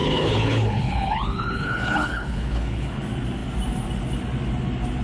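Ambulance siren wailing in one slow falling tone that swings back up, gives a short yelp and cuts off about two seconds in, over the low rumble of car engines in slow traffic.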